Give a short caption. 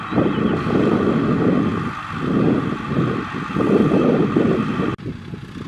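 Kubota M6040SU tractor's diesel engine running under load while pulling a disc plough through dry soil, with a steady high whine over the engine.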